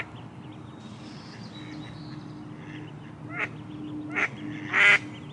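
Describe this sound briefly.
A hen duck with her ducklings gives short quacks at irregular intervals, several in quick succession at times, over a low steady hum. The calls are the kind a mother duck makes to her brood.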